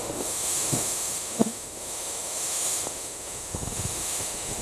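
Dry hay rustling as it is gathered and packed onto a haystack by hand, swelling twice, over a steady high hiss.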